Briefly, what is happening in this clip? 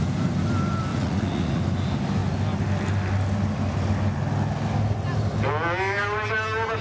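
A pack of dirt-track race cars running at speed, their engines rising and falling in pitch as the cars accelerate out of the turns and pass by. The sound is loud and continuous.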